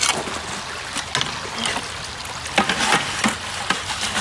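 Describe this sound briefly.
Wet sluice concentrate of black sand and gravel tipped and scraped from a plastic bucket into a plastic gold pan: scattered clicks and knocks of a scoop and grit against the bucket and pan.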